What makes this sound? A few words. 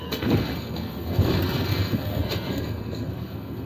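bus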